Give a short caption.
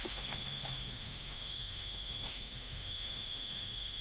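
Steady high-pitched chirring of night insects.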